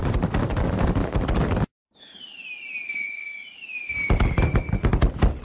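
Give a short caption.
Fireworks: a few high falling whistles.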